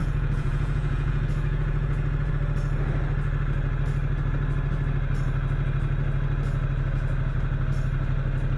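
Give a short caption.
Ducati XDiavel S's 1262 cc Testastretta L-twin engine running as the motorcycle rides slowly through town in low gear.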